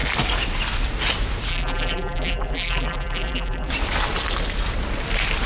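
Footsteps crunching through dry leaves and grass, in an irregular walking rhythm of short crackly strokes.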